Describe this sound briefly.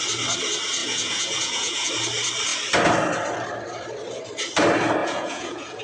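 Motor-driven mechanical power hammer running, worked by its foot treadle.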